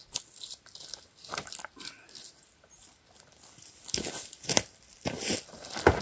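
A few faint crunches and knocks, most of them in the last few seconds, as a wooden tripod pole holding up a bushcraft bed is shifted to level it.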